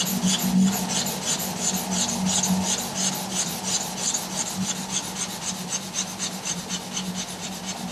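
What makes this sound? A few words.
charcoal polishing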